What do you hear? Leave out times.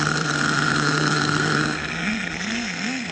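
HPI K5.9 big-block nitro engine in an HPI Savage XL running really loud, about 129 decibels up close, rich on the carburettor's factory needle settings.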